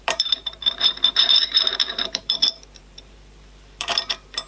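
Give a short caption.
Single-phase 5 hp electric motor spinning a laminated plywood drum on its shaft while a hand-held tool cuts the wood to true it, a steady motor hum under loud scraping of wood.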